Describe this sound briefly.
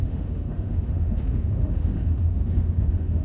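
Vehicle driving, a steady low rumble of engine and road noise heard from inside the cabin.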